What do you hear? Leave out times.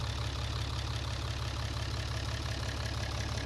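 Bedford truck engine idling steadily, just after an easy start.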